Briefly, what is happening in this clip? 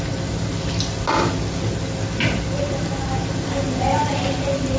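Bread gulab jamun balls deep-frying in hot oil in a kadhai on medium flame: a steady sizzle of bubbling oil.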